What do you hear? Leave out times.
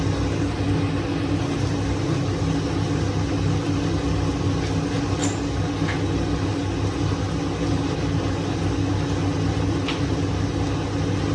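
Steady low hum of a kitchen appliance, with scattered small crackles and pops from eggplant and minced meat cooking in a lidded wok.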